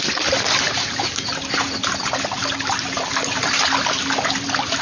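Water splashing and dribbling as crowded fish thrash in a net trap and hands grab among them: many small, irregular splashes. A faint steady hum runs underneath.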